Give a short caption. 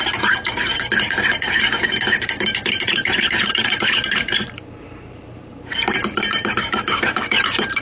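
Metal spoon stirring coffee in a ceramic mug: rapid clinking of the spoon against the mug's sides, with a ringing tone.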